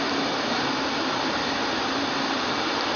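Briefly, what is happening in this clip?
Steady, even background hum of ventilation or room machinery, unchanging throughout.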